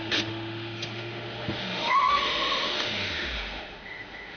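Road traffic at an intersection: vehicle engines running steadily, with a short click near the start and a brief, loud squeal about two seconds in.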